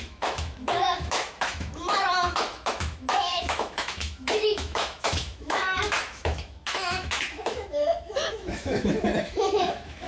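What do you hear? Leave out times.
Children clapping their hands in rhythm during a clapping game, their young voices chanting along between the claps.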